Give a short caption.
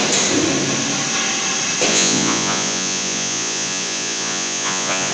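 Steady running noise of machinery in a steel fabrication shop.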